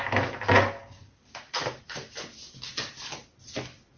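A deck of cards being shuffled by hand: an irregular run of soft, papery flicks and slaps of card against card, busiest in the first second.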